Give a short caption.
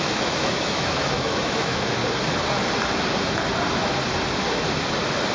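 Steady rush of water from an indoor sheet-wave surf simulator: a thin, fast sheet of pumped water flowing up a padded ramp, loud and unbroken.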